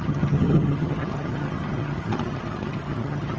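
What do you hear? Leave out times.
Wind buffeting the microphone over the low rumble of an open electric Jeep kit car rolling slowly.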